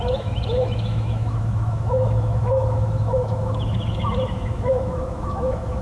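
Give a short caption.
A pack of deer-chasing hounds baying as they run, many short overlapping barks and bawls from several dogs.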